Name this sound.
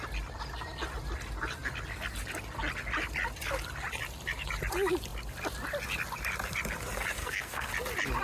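duck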